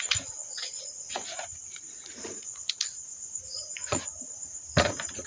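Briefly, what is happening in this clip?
Crickets chirring in a steady, rapidly pulsing high trill.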